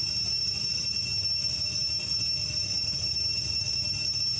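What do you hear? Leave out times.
Cicadas droning in a steady, shrill chorus over a low rumble.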